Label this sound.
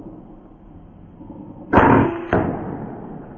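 air rifle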